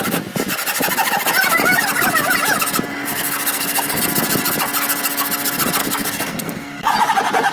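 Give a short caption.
Hand saws cutting pine boards: fast back-and-forth strokes of a long handsaw through a clamped stack of boards.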